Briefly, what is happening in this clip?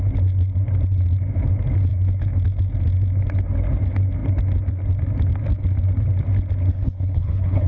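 Steady low rumble of wind and road vibration picked up by a GoPro Hero 2 on a bicycle's seat post as the bike rides over wet concrete, with scattered small knocks.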